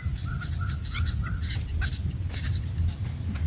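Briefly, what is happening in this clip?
Outdoor nest-side ambience.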